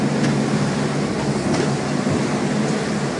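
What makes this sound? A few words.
boat engine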